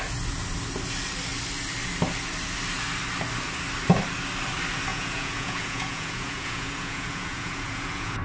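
Marinated pork hitting a hot non-stick pan on an induction cooker and sizzling steadily, with a few knocks of a plastic spatula against the pan and container, the loudest about three and a half seconds in. The sizzle cuts off suddenly near the end.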